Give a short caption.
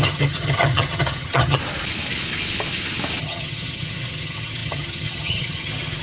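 Chisel working a hardwood block: about a dozen sharp, irregularly spaced knocks and taps on the wood over a steady background hiss.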